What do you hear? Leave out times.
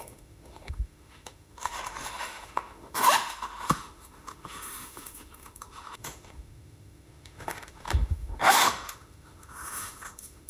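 Irregular bursts of crinkly, crunchy handling noise as a small zippered pouch is handled and glitter and sequins are tipped out of it onto slime.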